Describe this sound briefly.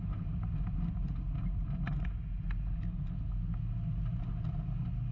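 Volkswagen Golf Mk2 driving off-road, its engine and drivetrain giving a steady low rumble.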